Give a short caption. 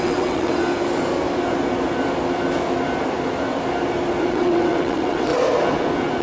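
Shinano Railway 115 series electric train standing at the platform with a steady hum.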